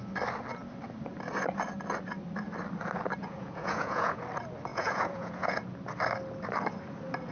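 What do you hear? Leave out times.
A red-handled metal hand digger scraping and chopping into stony dirt around a buried can, in a quick, irregular series of scrapes and crunches.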